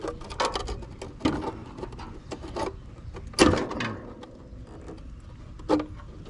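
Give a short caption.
Irregular clicks and knocks of tools and metal parts being handled while working on an old Rheem air conditioner unit, over a steady low hum.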